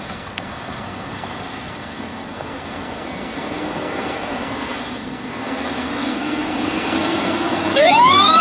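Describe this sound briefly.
Fire apparatus sirens wailing as a ladder truck and engine pass.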